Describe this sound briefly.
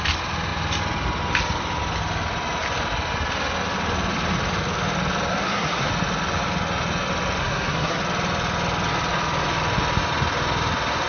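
Honda portable generator engine running steadily with a low hum, powering a mobile grooming van through a cable.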